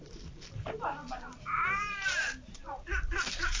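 A quiet pause with a short, faint voice-like sound that rises and falls in pitch around the middle, and a sharp snap about three and a half seconds in.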